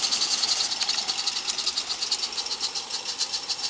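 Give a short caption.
Live-steam Spur IIm garden-railway locomotive running with its train, the engine and wagons rattling along the track, over steady chirping of insects.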